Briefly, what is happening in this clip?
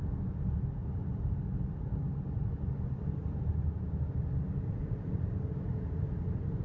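Steady low rumble of a car driving at highway speed: tyre, road and engine noise heard from inside the cabin.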